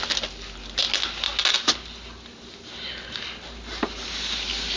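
Light plastic clicking and clattering of felt-tip markers handled against a TV remote control. Quick runs of clicks at the start and again from about one to two seconds in, then a single click about four seconds in.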